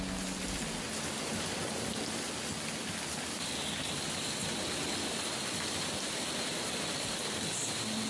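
Heavy rain on a car's roof and windshield, heard from inside the moving car as a steady rush of noise.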